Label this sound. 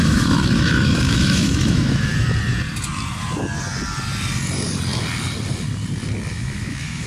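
motocross bikes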